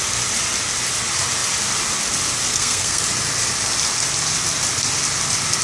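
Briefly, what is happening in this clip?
Heavy rain pouring steadily, with cars passing on the wet road.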